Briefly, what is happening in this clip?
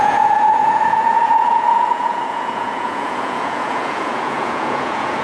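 Rubber-tyred Sapporo Namboku Line 5000-series subway train departing, its traction motors whining in a rising pitch as it accelerates over a steady rushing noise.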